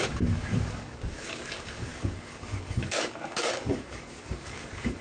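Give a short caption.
A cloth rag wiping sanding dust off a metal door: irregular rubbing strokes and light knocks.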